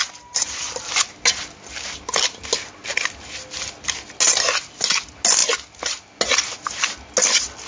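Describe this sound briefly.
Metal ladle clinking and scraping against a metal pot as raw sliced beef is tossed with its seasonings.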